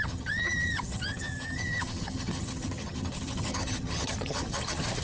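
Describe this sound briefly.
Newborn French bulldog puppies whimpering.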